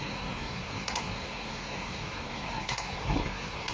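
A few sharp computer mouse clicks, two of them as quick press-and-release pairs, over a steady low hiss.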